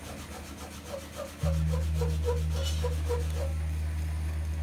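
Large hanging gongs ringing with a deep, steady hum. About one and a half seconds in, a louder gong tone comes in. Over it, a gong face is rubbed in quick, even strokes, about three a second.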